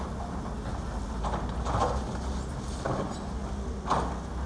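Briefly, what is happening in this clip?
Diesel engines of Caterpillar crawler excavators running steadily.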